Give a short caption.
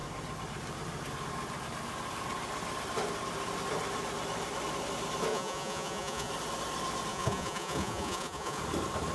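A 1960 Chevrolet Bel Air's engine idling steadily.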